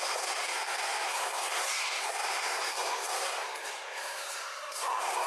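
Steady, loud workshop din, a noisy hiss with no clear tone, with a few light metallic knocks as a steel excavator track chain link is worked together with a hand tool.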